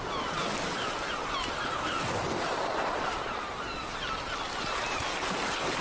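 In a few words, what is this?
sea waves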